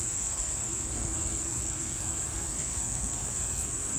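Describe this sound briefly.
Juvenile bullfrogs giving short alarm squeaks as they leap into the pond to escape. About five squeaks stand out, scattered through, over a steady high buzz of insects.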